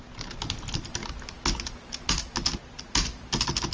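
Typing on a computer keyboard: a run of keystrokes at an uneven pace, a few struck harder than the rest.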